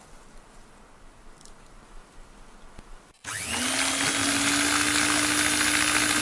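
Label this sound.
hand mixer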